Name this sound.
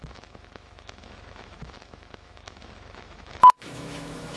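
sync beep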